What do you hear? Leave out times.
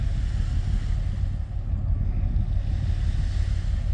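Steady low rumble of a large cargo ship passing close by, with the wash of its breaking bow wave swelling and fading on top.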